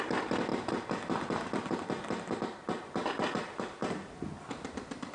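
Paintball marker firing a rapid string of sharp pops, about five shots a second for roughly four seconds, then a few more spaced-out shots near the end.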